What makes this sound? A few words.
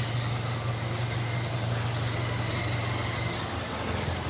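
train engine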